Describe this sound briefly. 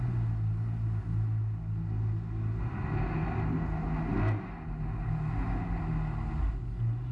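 Personal watercraft engine running at speed with water rushing and spraying against the hull.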